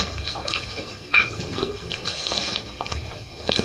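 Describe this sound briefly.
Close-up eating sounds: wet chewing and lip smacks as fingers mix rice and chicken curry on plates, with two sharp clicks standing out.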